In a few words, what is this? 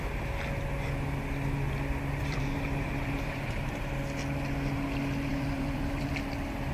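ship engine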